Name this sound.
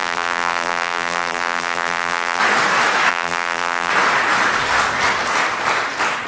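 applause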